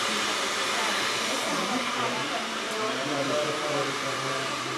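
Handheld hair dryer blowing steadily, a continuous airy rush with a low hum underneath.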